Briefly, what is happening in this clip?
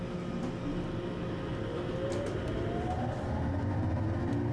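521-series electric multiple unit pulling away from a station.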